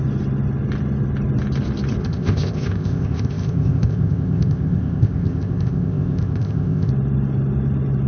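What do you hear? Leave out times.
Pickup truck driving at a steady low speed, heard from inside the cab: an even engine and road hum with a constant low drone.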